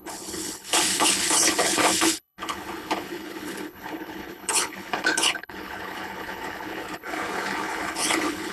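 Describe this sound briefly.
A steel ladle clinking and scraping against a black kadai, in scattered sharp clatters.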